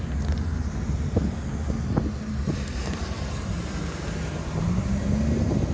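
Motorway traffic noise, cars and lorries passing, mixed with wind buffeting the microphone as a low rumble; a low hum rises slightly in pitch about four and a half seconds in.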